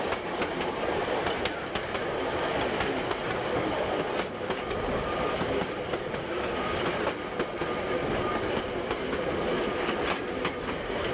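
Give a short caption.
Sightseeing passenger train running along the line, heard from a carriage window: a steady rumble of wheels on rails with repeated clicks from rail joints.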